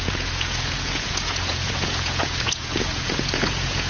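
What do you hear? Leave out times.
Steady rain falling.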